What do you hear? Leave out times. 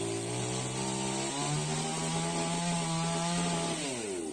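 Chainsaw cutting into a log.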